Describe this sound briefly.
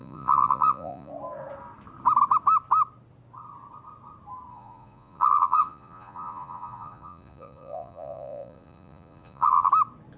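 Zebra dove (perkutut) cooing.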